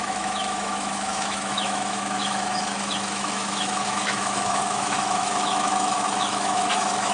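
Steady mechanical hum of a running machine, holding several even tones, with short high falling chirps about every half second and a couple of faint clicks.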